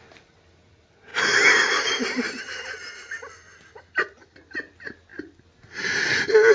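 A man crying. After a short hush comes a long wavering sob, then a series of short gasping sobs, then more wavering wailing near the end.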